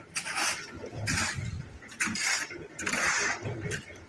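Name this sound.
footsteps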